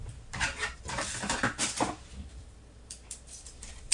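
Trading cards and clear plastic sleeves being handled: soft plastic rustling with scattered light clicks, busiest in the first two seconds and again with a few sharper clicks near the end.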